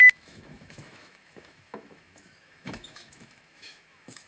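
A short, very loud high-pitched beep at the very start. After it come faint scattered knocks and shuffling, and near the end a short scoff.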